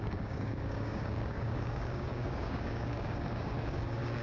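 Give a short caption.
Electric quadcopter hoverbike (Hoversurf Scorpion S3) hovering, its four propellers droning steadily with the pitch wavering slightly as the rotor speeds adjust.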